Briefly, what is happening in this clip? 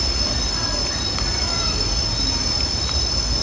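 Steady high-pitched chirring of insects, several even tones holding without a break, over a low rumble.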